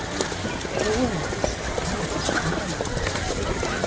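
Indistinct voices of several people talking in the background outdoors, faint and unintelligible, over a steady noisy background with a few short clicks.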